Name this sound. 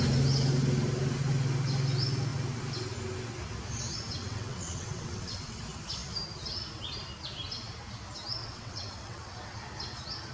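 birds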